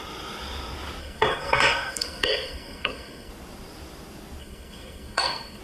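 Kitchen dishes clinking: a ceramic bowl handled against a stand mixer's stainless steel bowl. A quick run of sharp clinks comes about a second in, then one louder, briefly ringing clink near the end.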